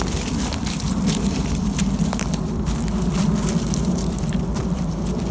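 Footsteps rustling and crunching through dry fallen leaves, with a few sharp crackles of leaves and twigs, over a steady low rumble.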